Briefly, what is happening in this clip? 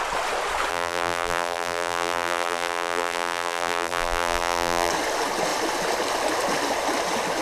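Running water flowing steadily.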